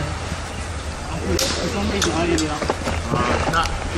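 Training longswords striking each other in a sparring exchange: two sharp clacks, one about one and a half seconds in and one near the end, with a few lighter clicks between them.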